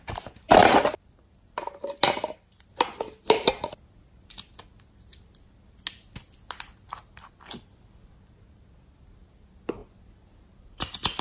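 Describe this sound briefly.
Hands handling small plastic cosmetic items and containers over a tray of slime: scattered clicks, taps and rustles with pauses between them.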